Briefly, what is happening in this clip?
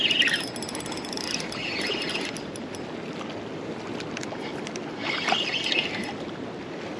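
Steady wind noise on the microphone and small waves lapping around a fishing kayak.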